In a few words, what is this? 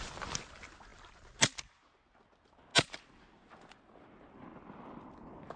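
shotgun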